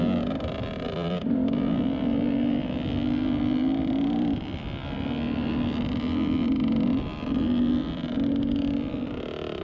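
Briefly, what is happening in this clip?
Enduro dirt bike engines running at low revs on a rocky climb.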